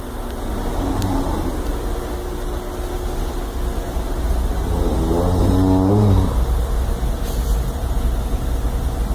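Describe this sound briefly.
A man snoring in his sleep.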